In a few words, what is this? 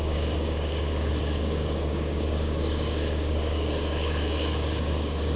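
diesel train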